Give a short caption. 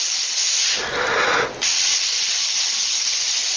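Breath blown hard through a plastic drinking straw against the edge of a hanging stack of Zen Magnets to spin it.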